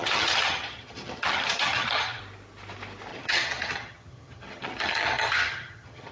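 Dry dog kibble poured from a tub into small plastic bowls, the pieces clattering and rattling. It comes in five short pours, each about half a second long, spaced a second or so apart.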